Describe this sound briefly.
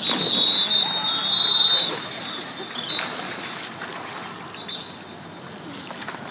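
Lifeguards' whistles blowing together in long, wavering blasts at the pool's closing time.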